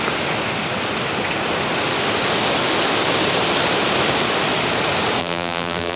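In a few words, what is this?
wind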